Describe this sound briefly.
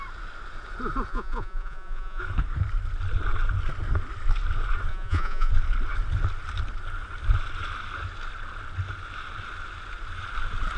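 Sea kayak surfing a breaking wave in to the beach: water rushing and foaming around the hull, with wind buffeting the camera microphone.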